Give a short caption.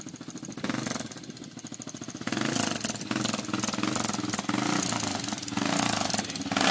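Honda XR400R dirt bike's air-cooled four-stroke single-cylinder engine being ridden.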